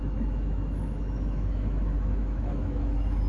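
Interior of a Kawasaki & CSR Sifang C151A metro train car: a steady low rumble with a faint steady electrical whine.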